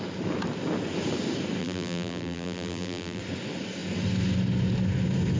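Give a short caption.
Kubota DC70 Plus combine harvester running under load as it cuts and threshes lodged rice, with a steady diesel engine hum.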